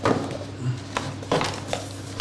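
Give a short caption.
Hands packing a trading card: a clear plastic card holder and a metal tin with a foam insert handled on a desk, giving scattered light taps, clicks and rustles over a faint steady hum.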